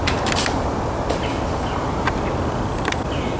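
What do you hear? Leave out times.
Dry leaf litter and twigs crackling and snapping underfoot: a few sharp, irregular snaps.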